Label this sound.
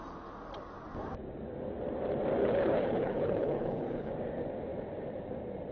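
car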